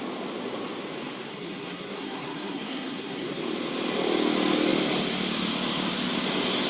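Steady rumble of motor traffic, growing louder about three and a half seconds in as a vehicle approaches and passes.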